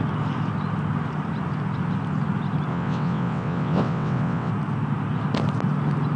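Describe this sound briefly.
Alaskan malamute chewing a rabbit carcass: a few sharp cracks of crunching bone.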